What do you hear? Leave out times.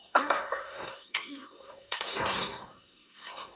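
Metal spoon stirring and scraping a thick gram-flour (besan) dough in a metal pan, with irregular scrapes and light knocks of the spoon against the pan.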